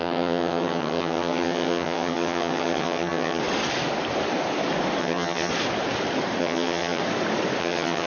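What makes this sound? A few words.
river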